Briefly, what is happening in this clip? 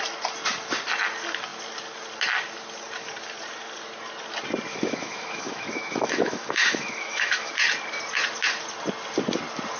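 A kitchen knife tapping and clicking on a plastic cutting board as soft jackfruit flesh is sliced into strips, in quick irregular strokes.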